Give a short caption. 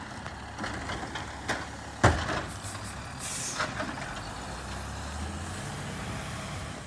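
Diesel garbage truck running at the curb.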